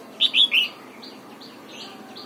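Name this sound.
bulbul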